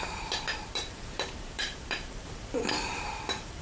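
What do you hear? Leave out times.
Metal spoon clinking and scraping against a glass bowl while melted chocolate and butter is scraped out of it.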